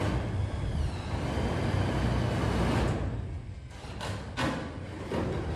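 Electric drill driving a self-drilling screw through a sheet-metal roof ridge cap into the steel frame. The motor runs under load for about four seconds, with a faint rising whine, and is followed by a few sharp knocks.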